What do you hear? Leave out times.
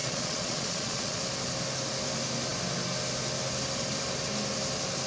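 Magirus aerial ladder fire truck's diesel engine running steadily at constant speed: a continuous hum with a steady hiss above it.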